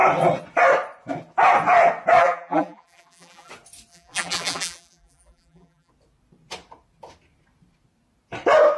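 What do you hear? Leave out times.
A dog barking in runs of several short, sharp barks.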